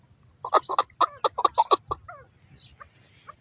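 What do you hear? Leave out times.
Chukar partridge calling.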